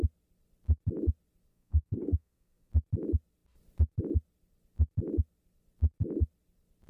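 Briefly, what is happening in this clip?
Heart sounds of mitral valve prolapse heard through a stethoscope at the cardiac apex.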